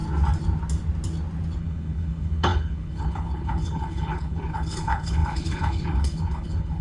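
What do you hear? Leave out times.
Metal utensil clinking and scraping against a metal pot as kheer is stirred.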